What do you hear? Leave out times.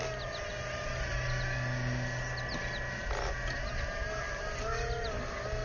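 Radio-controlled model excavator (a Herrlieb 946 scale replica) working its arm and bucket: a steady motor whine with a low hum underneath, its pitch briefly dipping and rising several times as the boom and bucket move.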